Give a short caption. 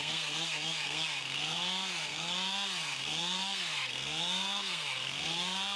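Stihl MS271 Farm Boss gas chainsaw cutting into a tree trunk at high revs.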